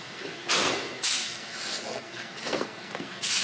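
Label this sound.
compressed air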